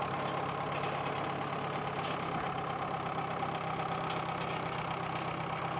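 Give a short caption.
Vehicle engine idling steadily.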